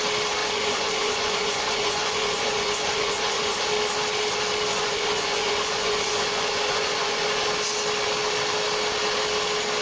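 Mitre saw running steadily with a constant high whine, its blade held down at a set depth in a small plywood block to cut a slot for a hinge leaf.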